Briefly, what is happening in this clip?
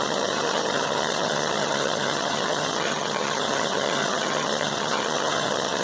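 Small rocky waterfall rushing steadily, white water pouring down over the rock.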